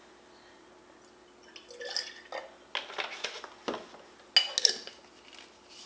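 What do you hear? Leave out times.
A glass Ragu sauce jar with half-and-half poured in being handled and shaken to get the remainder of the sauce out.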